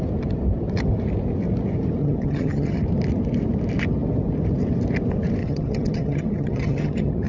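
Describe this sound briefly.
A knife blade scraping moss and algae off a turtle's shell: irregular short scratches and clicks, over a steady low rumbling background.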